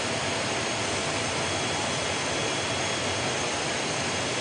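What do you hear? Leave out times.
Steady rushing air and machine hum of a car-body paint shop, with faint high whining tones on top.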